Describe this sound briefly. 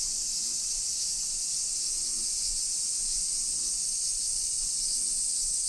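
Summer cicadas singing in a dense chorus: a steady, high, unbroken drone.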